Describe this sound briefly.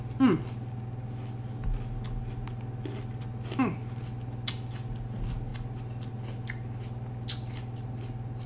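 Raw yellow bell pepper being bitten and chewed, with many short crisp crunches scattered throughout, over a steady low hum.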